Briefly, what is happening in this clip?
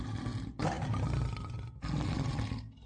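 Lion roaring: a long run of about ten loud roars, with quieter stretches between them.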